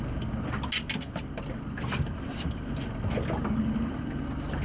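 Water slapping and sloshing against a small boat's hull over a steady low rumble, with a sharp knock about a second in followed by a few lighter clicks and splashes.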